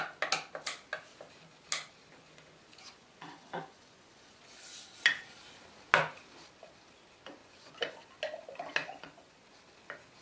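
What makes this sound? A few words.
hand tool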